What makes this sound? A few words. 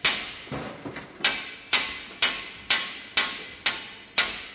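trowel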